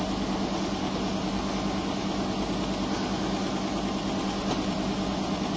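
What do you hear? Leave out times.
Steady low mechanical hum of room equipment.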